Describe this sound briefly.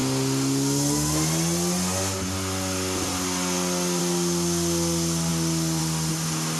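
Engine of an open tube-frame track car running on a chassis dyno, driving its rear wheel on the roller.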